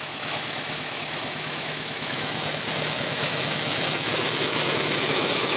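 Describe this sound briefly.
Diesel locomotive hauling a container freight train approaching.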